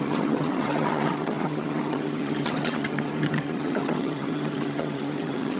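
Scattered light clicks and taps of small parts being handled, over a steady hum.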